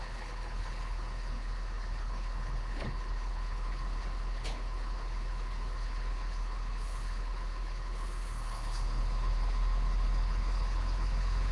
mettmann, brücker str, ein-und abfahrt regiobahn
ein- und ausfahrt der diesel-lokomotive des regionalverkehrs
- soundmap nrw
project: social ambiences/ listen to the people - in & outdoor nearfield recordings